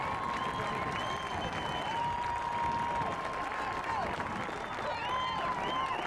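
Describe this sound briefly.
Steady crowd noise at a football stadium.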